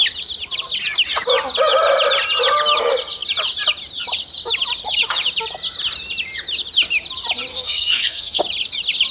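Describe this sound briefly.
A brood of country chicken chicks peeping without a break, a dense stream of short, high chirps that each drop in pitch.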